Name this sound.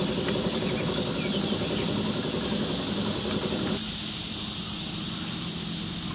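ambient hiss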